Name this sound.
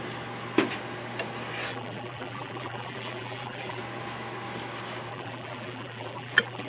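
wood scraper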